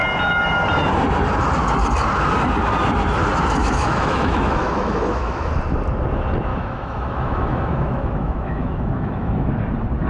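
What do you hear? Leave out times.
Valley Metro light rail train going by close at hand.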